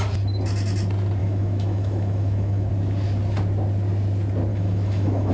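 Steady low hum inside a railway passenger coach, with a brief hiss about half a second in.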